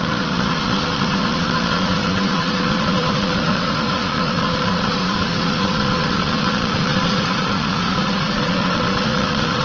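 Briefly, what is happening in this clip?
Pressure washer engine running at a steady, even pitch.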